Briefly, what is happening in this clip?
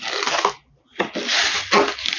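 Plastic wrapping crinkling and rustling in short bursts as bagged parts are handled and pulled out of a styrofoam-packed box, with a few knocks among them and one sharp knock.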